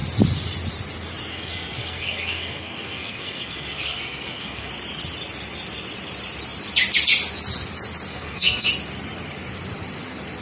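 Small songbirds chirping, faint and scattered at first, then a quick run of rapid, high, sharp notes lasting about two seconds past the middle.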